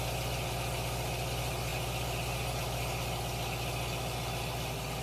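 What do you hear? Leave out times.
Chevrolet Corvette C5 Z06's LS6 V8 idling steadily through ARH headers and stock mufflers, a low even idle from the quad tailpipes.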